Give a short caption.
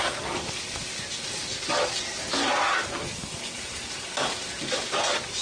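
Metal spatula stirring and scraping minced meat and onions frying in a nonstick pan, over a low sizzle, in irregular strokes.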